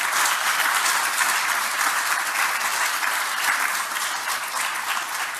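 Audience applauding: many hands clapping in a steady, dense patter that eases off slightly near the end.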